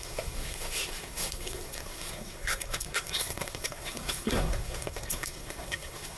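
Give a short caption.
Two people chewing and biting into mouthfuls of spicy instant noodles, with many small mouth clicks and smacks.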